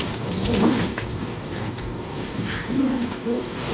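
A few faint, short vocal sounds, about a second in and again near three seconds, amid soft rustling of bedding.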